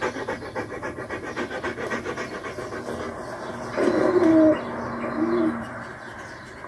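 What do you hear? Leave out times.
German Shepherd dog panting rapidly as it walks and sniffs.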